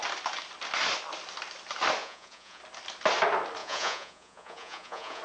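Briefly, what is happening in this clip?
Printed gift-wrapping paper being torn and crumpled off a present by hand: a run of ripping and crinkling rustles in several surges.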